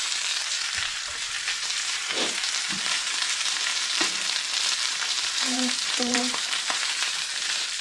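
Marinated chicken pieces frying on a hot comal (flat griddle), a steady loud sizzle, with a few soft knocks as the pieces are handled.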